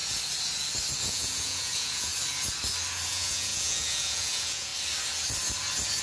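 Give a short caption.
Handheld angle grinder grinding a welded steel gate frame.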